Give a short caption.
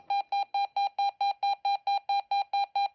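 Radio Shack 12-258 SAME weather radio sounding its alert beep.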